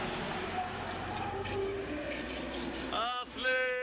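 Steady vehicle and road noise as a tanker truck drives past close by, with a dense rushing haze throughout. About three seconds in, a person's voice calls out twice.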